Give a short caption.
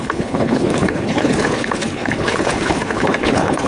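Mountain bike ridden fast over a rough dirt and stone trail: tyre rumble with frequent clicks, knocks and rattles from the bike.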